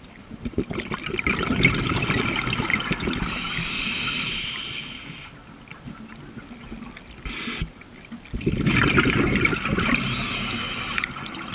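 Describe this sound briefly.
Scuba diver breathing through a regulator underwater.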